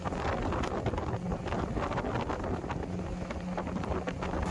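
Mercury outboard with a water-jet unit running steadily at planing speed, its low engine drone under the rush of water along the hull, with heavy wind buffeting the microphone.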